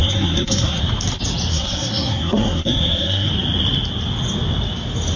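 Nature ambience: an insect chorus of crickets trilling in one steady high band, with faint high bird chirps now and then and a short low sound about two seconds in.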